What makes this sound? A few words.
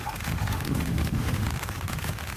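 rain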